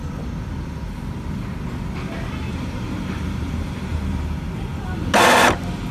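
Epson L3110 inkjet printer running its head-cleaning cycle, a low steady mechanical hum. About five seconds in, a short, loud burst of noise cuts through for under half a second.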